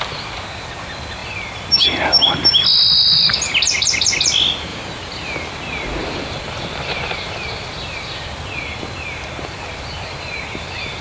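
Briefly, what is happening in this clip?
Birds calling.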